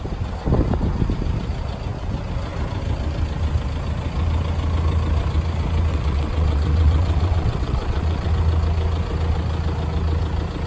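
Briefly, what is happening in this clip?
Toyota Sport Rider's 1KD-FTV 3.0-litre four-cylinder common-rail turbo-diesel idling steadily, a low even hum.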